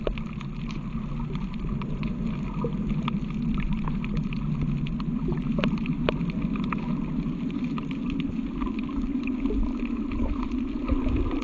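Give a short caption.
Muffled underwater sound picked up by a camera held under the sea: a low hum that slowly rises in pitch over the first two-thirds or so, with scattered sharp clicks and low thumps.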